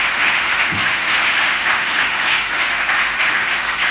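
Audience applauding, many people clapping together at a steady strength.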